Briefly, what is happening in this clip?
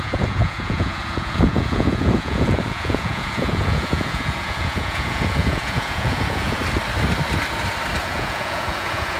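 John Deere 6155R tractor's six-cylinder diesel running under load while it pulls a Pöttinger Torro loader wagon, with the wagon's pickup and rotor whirring as they gather cut grass.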